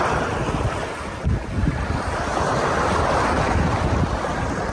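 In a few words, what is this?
ocean waves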